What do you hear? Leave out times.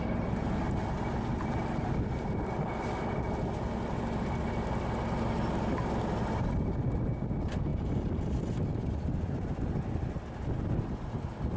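Engine running steadily while diesel is pumped through a hose and nozzle into a T-150K tractor's fuel tank from a fuel truck.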